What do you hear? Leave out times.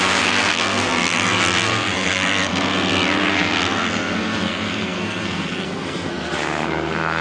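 Several small racing motorcycles going past at full throttle, their engine notes overlapping. Each engine's pitch bends and drops as the bikes go by.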